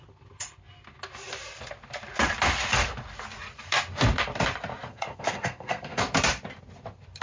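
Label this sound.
VCR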